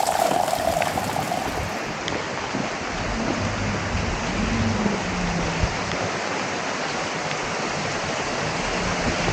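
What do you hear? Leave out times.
Steady rain, with rainwater running and splashing off roof edges: a continuous hiss of falling water.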